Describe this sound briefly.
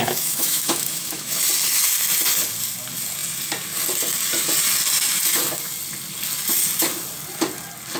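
Wooden spatula stirring and scraping banana blossom and melinjo leaves around a stainless steel pan, with irregular scrapes and knocks over a steady sizzle from the boiling coconut-milk sauce.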